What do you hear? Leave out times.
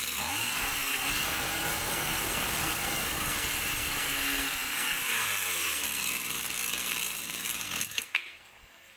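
Hitachi 23 cc two-stroke brush cutter engine pull-started and running.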